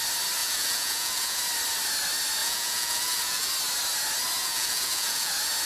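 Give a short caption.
A 3.5-inch cinewhoop FPV drone's motors and ducted propellers whining in flight over a hiss of propeller wash, the pitch holding steady with small wobbles as the throttle shifts.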